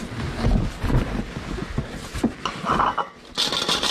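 A cardboard box being handled and its contents rummaged through: irregular knocks and rubbing of cardboard, with plastic folders and a decorative tin shifting and clinking, and a rustle near the end as the tin is lifted out.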